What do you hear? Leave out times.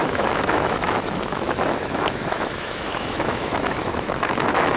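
Wind rushing over the microphone of a camera on a moving bicycle, mixed with the noise of cars and vans passing close alongside in traffic.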